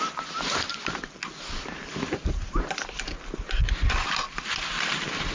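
Irregular crackles and snaps of dry brush and twigs underfoot, with a faint, short chirping tone about half a second in.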